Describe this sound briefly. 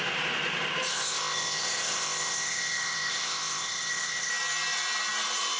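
Table saw blade cutting through a board during a bevel rip cut.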